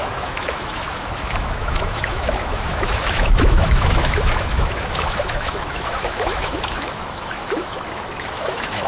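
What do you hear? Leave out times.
Water lapping and trickling along the hull of a slowly moving boat on a calm river.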